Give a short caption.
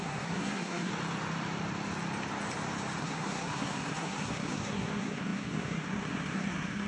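Traffic on a wet street in light rain: a steady low engine hum under an even wet hiss.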